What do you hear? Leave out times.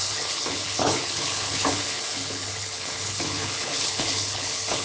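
Tomato and onion masala sizzling in oil in a metal pressure cooker while a wooden spatula stirs and mashes it, with a steady frying hiss and occasional short scrapes and knocks of the spatula against the pot.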